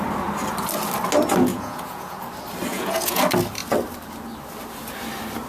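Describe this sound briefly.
Tools and rusty metal parts of a Copeland refrigeration compressor clinking and knocking as it is taken apart: a string of sharp metallic clicks and knocks in clusters, with short pauses.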